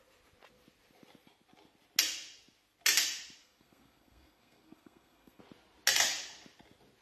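Three loud, sharp clacks, each dying away over about half a second, with lighter clicks and rattles between them, as a foldable magnetic exercise bike's padded handles below the console are worked by hand.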